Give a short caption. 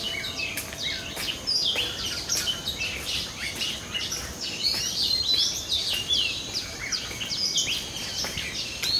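Many birds chirping and calling, overlapping one another throughout, over a steady high-pitched hum and a low even background noise.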